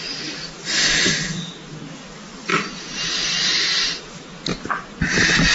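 A person breathing close to the microphone: two soft breaths about a second and two and a half seconds in, a click in between, then louder rustling near the end.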